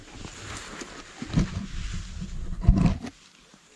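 Handling noise from a camera resting in dry grass as it is picked up and repositioned: rustling, with two dull bumps about one and a half and three seconds in.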